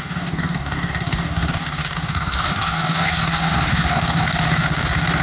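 Small engine of a youth ATV (quad) running at low speed, growing louder about two and a half seconds in as the quad comes up close.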